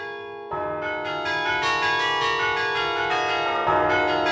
Carillon de l'abbatiale de St-Amand-les-Eaux - Abbatiale de St-Amand-les-Eaux
Abbatiale de St-Amand-les-Eaux
Maître carillonneur : Charles Dairay